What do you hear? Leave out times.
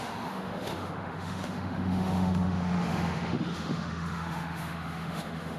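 A road vehicle passing by.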